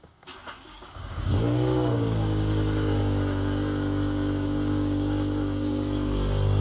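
BMW M5 V10 started with its push button: a few clicks and a brief crank, then the engine fires about one and a half seconds in with a quick rev flare. It settles into a steady idle and grows a little louder near the end.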